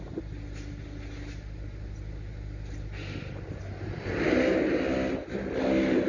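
A motor engine running steadily at a low hum, then revving up louder about four seconds in.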